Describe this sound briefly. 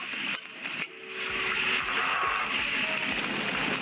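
Ground garlic and shallot paste sizzling in hot oil in a wok, a steady frying hiss as the spice paste is sautéed until fragrant.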